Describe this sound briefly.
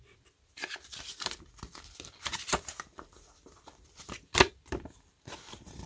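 A glossy paper fold-out lyrics sheet being unfolded and handled, rustling and crinkling in irregular bursts.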